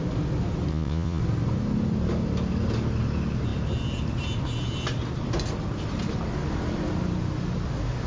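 Steady road traffic noise, with vehicle engines running close by. A brief high-pitched tone sounds about halfway through.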